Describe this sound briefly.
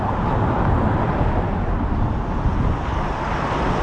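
Steady outdoor city street noise on a wet day: a continuous rush like traffic, with low rumbling throughout and no clear single event.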